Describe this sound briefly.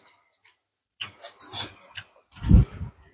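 Eating at the table: scattered light clicks of chopsticks and a spoon against ceramic rice bowls.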